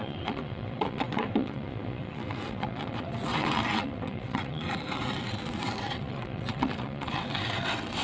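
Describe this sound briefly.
Masking tape being peeled off an oil-painted plastic container, sticking a little to the paint.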